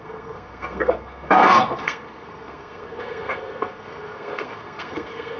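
Metal clunks and a scrape as a motorcycle engine is wiggled against its steel frame, with a few faint knocks and one louder, brief scrape about one and a half seconds in.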